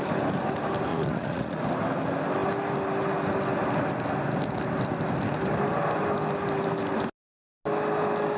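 Sea-Doo personal watercraft engine running steadily at speed, its whine wavering slightly in pitch over a constant rush of noise. The sound drops out abruptly for about half a second around seven seconds in and cuts off again just before the end.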